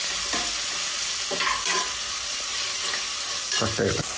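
Sliced onions and green chillies sizzling in hot oil and ghee in a pressure cooker, with a spatula scraping and knocking against the pot a few times.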